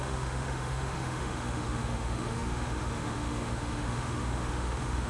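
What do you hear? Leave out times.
Datsun 240Z's L-series straight-six, fitted with a homemade crossflow head, starting after sitting unused.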